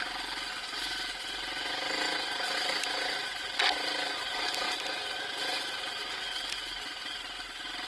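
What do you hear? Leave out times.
Mountain bike riding a dirt forest trail: a steady whirring buzz from the rear freewheel hub while coasting.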